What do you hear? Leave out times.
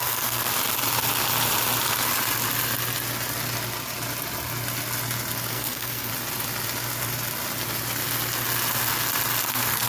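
Diced nopales sizzling in oil in a skillet.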